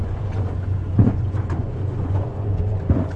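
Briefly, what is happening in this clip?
A boat's engine running low and steady, with a handful of sharp knocks and clicks over it.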